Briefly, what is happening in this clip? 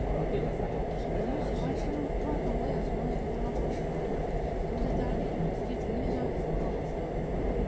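Seoul Metro Line 4 subway train running steadily, heard from inside the car.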